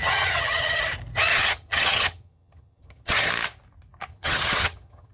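Cordless power driver with a spark-plug socket running in short bursts as it threads a new spark plug into a 2009 Hyundai Avante HD's cylinder head. It gives one run of about a second, then four quick bursts.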